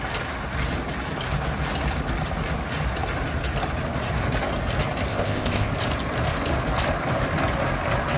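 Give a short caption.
LEGO train running over plastic LEGO track and through TrixBrix switches, its wheels clicking rapidly and irregularly over the rail joints and crossings.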